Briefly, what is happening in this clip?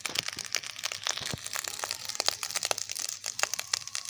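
Leftover rice frying in an iron karahi while a spatula scrapes and turns it.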